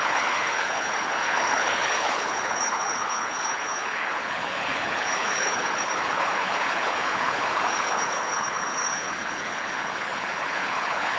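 Steady street traffic noise from passing cars, with a thin high tone that comes and goes three times.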